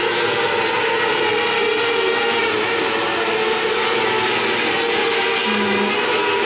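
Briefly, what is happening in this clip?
The 600cc motorcycle engines of a pack of micro-sprint race cars running flat out together, a steady, even whine.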